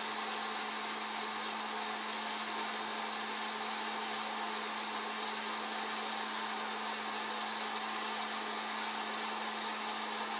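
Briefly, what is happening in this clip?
Hot-air popcorn popper's fan motor running with a steady whir and a constant hum, heating the kernels before any popping starts.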